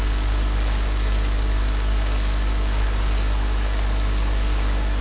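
A steady low hum with fainter evenly spaced overtones above it and a faint hiss, unchanging in level.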